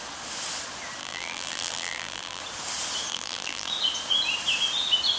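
A small songbird sings a quick run of bright chirps through the second half, the loudest sound here. Before that come soft swishes about once a second from a hand rake drawn through dry cut hay, over a steady outdoor hiss.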